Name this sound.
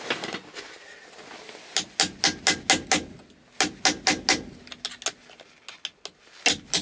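cordless drill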